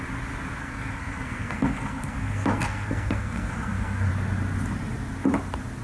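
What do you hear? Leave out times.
Scissors working at a tough plastic cable tie on a hard plastic toy case.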